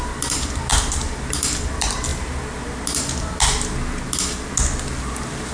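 Computer keyboard keys pressed one at a time: about ten short, sharp clicks spaced roughly half a second apart, as layers are nudged frame by frame in an editing program.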